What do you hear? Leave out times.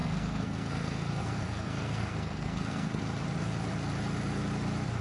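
Small engine of an antique-car amusement ride running steadily as the car drives along, with its pitch wavering a little.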